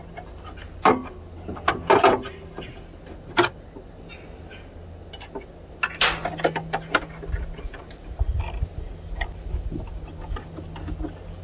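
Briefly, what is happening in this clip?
Hands fitting a pleated air filter element and its bent-wire retainer clip onto a small generator's carburettor: irregular metal clicks and taps with short bursts of rustling handling noise.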